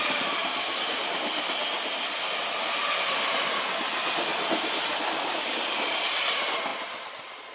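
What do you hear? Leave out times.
Two coupled SNCF Z 27500 electric multiple units passing close at speed.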